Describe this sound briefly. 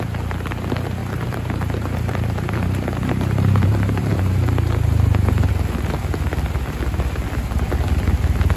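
Steady rain falling, with many sharp close drop hits.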